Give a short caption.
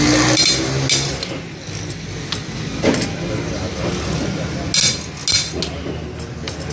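Metal hand tools and engine parts clinking and clanking during engine dismantling.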